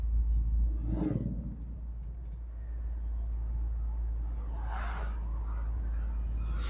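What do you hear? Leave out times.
Tata Intra V20 bi-fuel pickup's 1199 cc engine running steadily while being driven.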